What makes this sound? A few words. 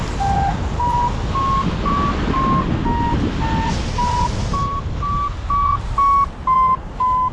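variometer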